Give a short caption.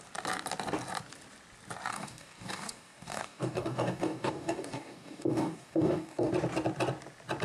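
Curved chopping knife rocking and striking a wooden chopping board as it minces herbs and vegetables, in bursts of rapid chops.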